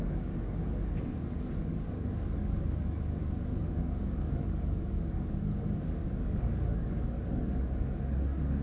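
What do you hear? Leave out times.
Steady low rumble of surrounding noise, as heard through the ear cup of Sony MDR-1000X headphones switched on with active noise cancelling off, so their microphones pass the outside sound through.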